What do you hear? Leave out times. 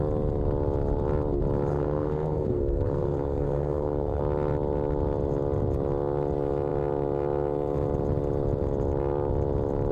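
Big-bore-kitted Honda Z50R pit bike's single-cylinder four-stroke engine running at steady cruising revs under way, with a couple of brief small dips in pitch. Wind rushes over the handlebar-mounted microphone.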